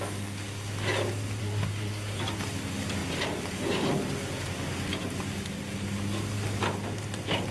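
Ribeye steaks and pork loin chops sizzling steadily on a hot gas grill, with about seven sharp clacks and scrapes of tongs and a spatula on the grill grates as the meat is lifted and rotated for crosshatch char marks.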